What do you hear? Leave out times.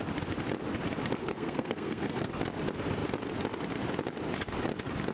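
Fireworks display.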